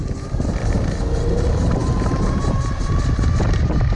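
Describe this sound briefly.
Rear hub motor of a 48 V electric bike whining under throttle, its pitch rising slowly as it speeds up, over wind buffeting the microphone and tyre rumble on a dirt trail.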